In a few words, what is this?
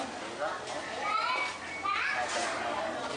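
children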